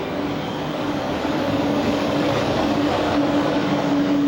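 TGV high-speed train pulling out of the platform and passing close by, a steady hum over rolling noise that grows louder as it picks up speed.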